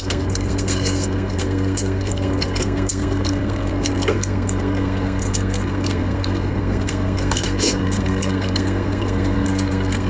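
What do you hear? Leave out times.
Many small clicks and wet mouth sounds of someone eating braised fish with chopsticks and picking at the bones, close to a clip-on microphone, over a steady low hum.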